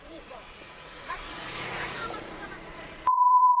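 A steady 1 kHz bleep tone, about half a second long, comes in near the end and replaces all other sound: a censor bleep edited over a word. Before it there is faint outdoor traffic noise.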